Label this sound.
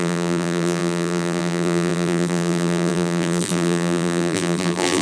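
sewing machine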